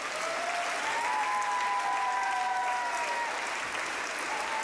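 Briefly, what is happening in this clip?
Audience applauding and cheering.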